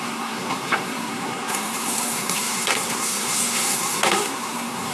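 Garlic and shrimp sizzling in oil in a nonstick pot while a silicone spatula stirs, with a few sharp clacks against the pot, the loudest about four seconds in. A low steady hum runs underneath.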